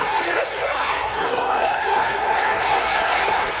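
Wrestling crowd in a hall chattering and shouting after a big slam, many voices overlapping, with one drawn-out shout held through the middle.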